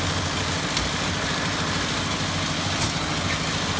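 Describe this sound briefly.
Engine of a concrete mixer running steadily, with a fast, even low throb.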